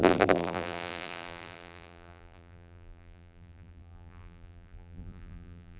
Ln., Xinxing Rd., Beitou Dist., Taipei City - Firework
Firework, Binaural recordings, Sony PCM D50 + Soundman OKM II
Taipei City, Taiwan, 20 October 2013